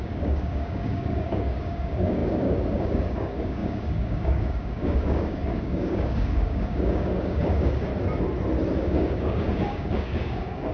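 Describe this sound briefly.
Cabin noise of a Line 1 refurbished resistor-control electric train running at speed, heard from inside the passenger car: a steady low rumble of wheels on track, with frequent short clacks and knocks over rail joints.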